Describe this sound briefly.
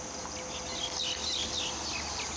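Steady high-pitched trilling of insects outdoors at night.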